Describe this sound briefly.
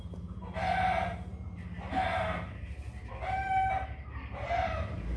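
Domestic cat meowing over and over.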